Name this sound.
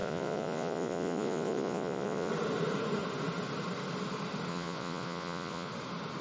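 passenger train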